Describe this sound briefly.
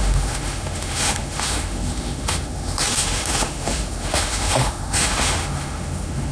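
Hands handling a cardboard box of oil pastels and packaging over bubble wrap: a string of irregular sharp clicks and taps over a low rumble of handling noise.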